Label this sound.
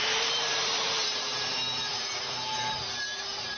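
angle grinder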